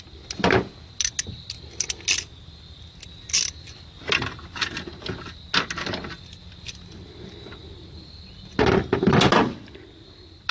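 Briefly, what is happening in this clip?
Hands working wiring into an engine-bay fuse block: scattered small clicks, rattles and rustles of wires and metal cable terminals.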